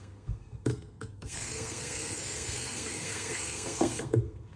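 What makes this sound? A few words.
water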